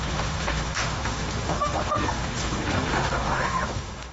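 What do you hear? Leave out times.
Domestic chickens clucking in short, soft notes that come in little clusters, with a few light clicks between them.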